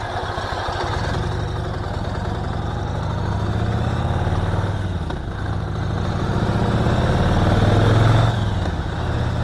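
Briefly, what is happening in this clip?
Yamaha Roadliner's V-twin engine accelerating through three upshifts: its note climbs in each gear and drops at each shift.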